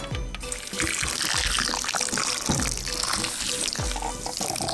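Water poured from a drinking glass into a glass bowl of instant snow powder, a steady splashing trickle as the powder soaks it up and swells.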